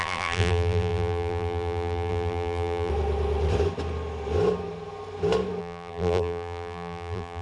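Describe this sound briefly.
Pickup truck engines heard from the exhaust at ground level, one truck after the other. The first is blipped in a run of quick revs.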